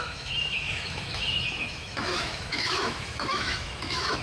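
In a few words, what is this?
rooster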